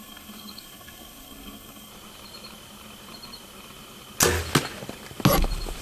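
Compound bow shot: a sharp crack of the string's release about four seconds in, a fainter crack just after, then another loud knock about a second later. Before the shot, faint high insect-like chirping.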